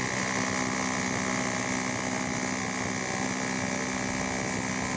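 Bosch GBH 2-26 DRE SDS rotary hammer running steadily under load as it hammer-drills into a concrete block. The hammer action hits hard again, the sign that the repair has restored its lost impact power.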